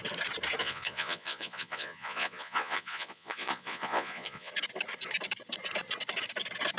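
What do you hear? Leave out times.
Ratchet wrench clicking in quick, irregular runs on the drag link adjuster of a Ford F-350's front steering, as the drag link is adjusted to centre the steering wheel.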